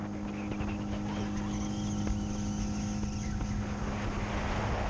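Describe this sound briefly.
Outboard motor running at a steady pace as the fishing boat moves across calm water, with wind buffeting the microphone.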